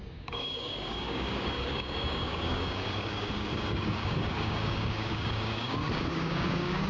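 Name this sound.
quadcopter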